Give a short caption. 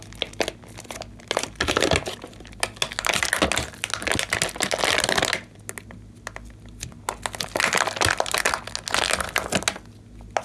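Hands squishing and stretching glossy slime, with sticky crackling and popping.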